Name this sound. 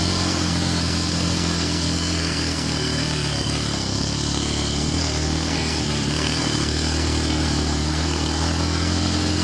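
motorcycle engine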